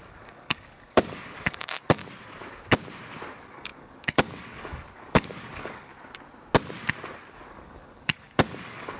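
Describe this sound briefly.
Joker Fireworks JFC19 "Wow!" multi-shot firework cake firing shot after shot.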